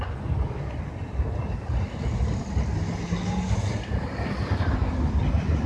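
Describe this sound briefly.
Diesel commuter train standing at the station with its engine running: a steady low rumble that swells and fades.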